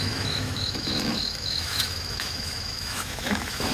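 Insects calling in the forest: one high steady whine alongside a second high call pulsing about three times a second, with a few faint clicks and a brief rustle.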